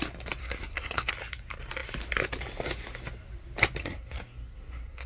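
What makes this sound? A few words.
plastic bag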